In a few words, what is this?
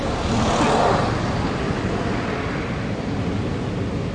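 vehicle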